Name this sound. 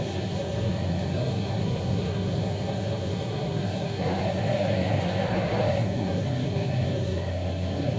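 engine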